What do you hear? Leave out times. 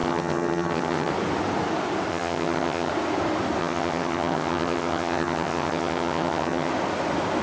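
Steady rushing of river water falling over a weir.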